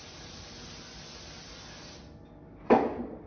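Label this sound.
cooking spray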